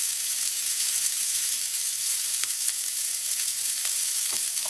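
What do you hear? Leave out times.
Pork cutlets and sliced onion sizzling in a frying pan with a steady high hiss.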